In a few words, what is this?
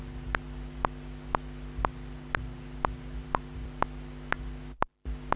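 metronome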